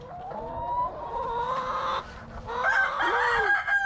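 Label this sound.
rooster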